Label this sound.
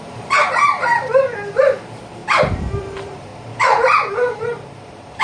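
dog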